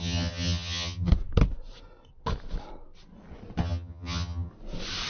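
Hands rubbing and sweeping across the quilted fabric of a padded car back-seat extender, a dry scuffing rustle in several strokes, with a few dull thumps as the padding is pressed down, the strongest about one and a half seconds in.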